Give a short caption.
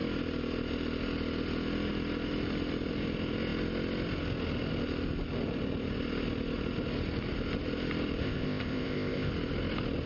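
Dirt bike engine running close-up while riding a rough track, its note rising and falling with the throttle and gear changes.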